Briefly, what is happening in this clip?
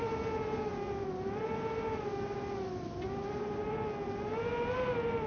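An engine running hard at high revs, its pitch wavering slowly up and down.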